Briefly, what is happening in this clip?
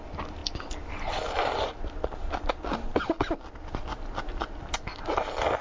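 Close-miked slurping of noodles from a spicy broth.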